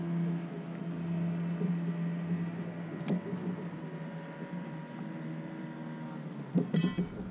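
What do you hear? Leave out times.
Steady hum of a boat motor running.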